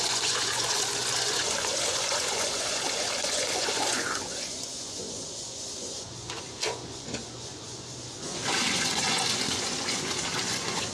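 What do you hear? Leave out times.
Soy milk pouring and splashing into a stainless steel vat, a steady watery rush.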